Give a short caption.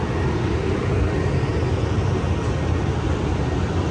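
Steady low rumble of an Amtrak Capitol Corridor passenger train idling at a station platform, its diesel locomotive running while the train stands.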